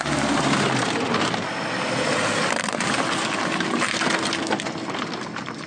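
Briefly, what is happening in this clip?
A car tyre rolling over and crushing things on asphalt: bags of crunchy corn snacks, wrapped snack bars and plastic cups of slime crinkle, crunch and crack.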